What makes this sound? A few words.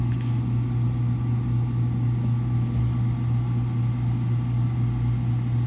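cricket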